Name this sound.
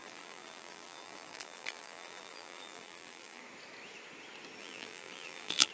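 ambient noise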